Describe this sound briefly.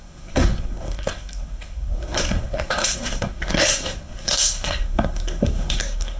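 Green pudding water slime being squished and pressed by hand, giving irregular sticky pops and crackles.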